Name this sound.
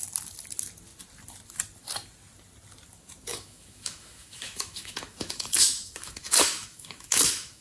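slime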